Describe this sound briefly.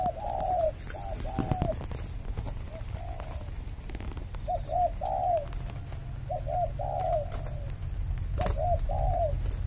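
Spotted doves cooing.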